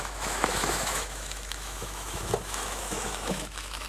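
Packaging crinkling and crackling with many small clicks and rustles as a shipping box is unpacked by hand.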